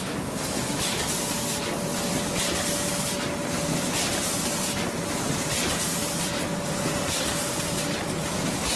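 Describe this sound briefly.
Automatic paper cone making machine running.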